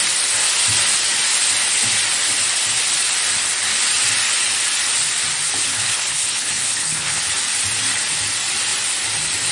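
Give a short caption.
Sausage pieces with freshly added chopped tomatoes and peppers frying in oil in a pan, a steady sizzling hiss, with scattered light knocks as they are stirred.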